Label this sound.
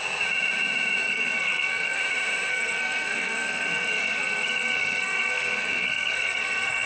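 model excavator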